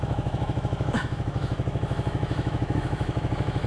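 Ducati Panigale 899's Superquadro L-twin engine idling with an even, rapid low throb.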